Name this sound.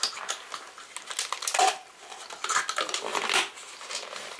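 plastic packaging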